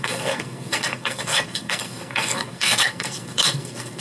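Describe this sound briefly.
Metal pots, pans and utensils clinking and knocking in a kitchen, in scattered short strikes.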